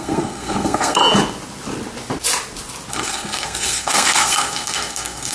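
Handling noises from making pie crust at a steel mixing bowl: a sharp clink with a short ring about a second in, then several bursts of rustling and crinkling.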